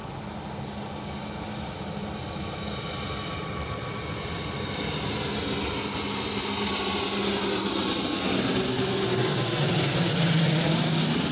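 ATR 72-600 twin-turboprop airliner on low approach, its Pratt & Whitney PW127 engines and propellers droning with a high whine. It grows steadily louder as it nears overhead, and the whine slides down in pitch near the end as it passes.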